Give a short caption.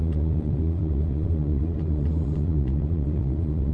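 Steady low roar of jet airliner cabin noise inside a Boeing 767-300ER in flight, with a few faint ticks.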